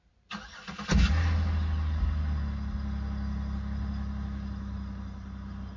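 A car engine starting: a short crank, catching with a loud burst about half a second in, then idling steadily and slowly settling quieter.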